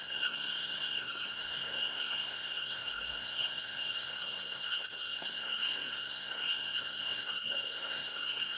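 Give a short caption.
Cicadas calling.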